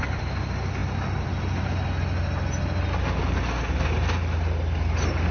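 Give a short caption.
Diesel engine of heavy earthmoving machinery running steadily under load, a deep drone with clanking from the work.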